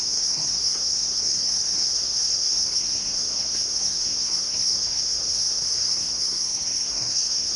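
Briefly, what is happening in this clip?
A continuous chorus of crickets: a steady, high-pitched trill with no breaks.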